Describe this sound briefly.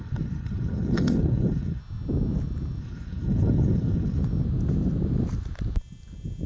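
Air rifle fired at a glass wine bottle.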